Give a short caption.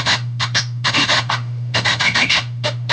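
Spirit box app on a phone sweeping through radio frequencies.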